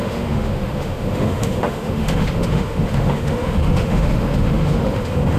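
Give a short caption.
Car driving through a concrete parking garage, heard from inside the cabin: a steady low rumble of engine and tyres with a faint steady hum. A few brief knocks come through now and then.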